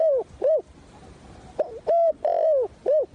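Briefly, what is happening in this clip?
Spotted dove cooing in a stuttering pattern ('gù cà lăm').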